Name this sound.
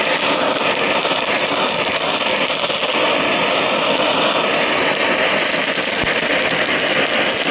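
gas torch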